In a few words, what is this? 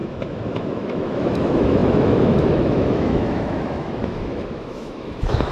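surf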